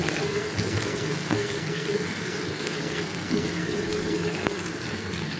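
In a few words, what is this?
frying oil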